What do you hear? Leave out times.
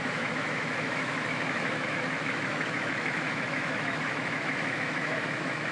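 Off-road 4x4 vehicle's engine running steadily, a dense even mechanical noise that holds the same level throughout.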